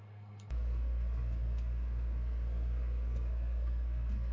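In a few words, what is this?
mechanical hum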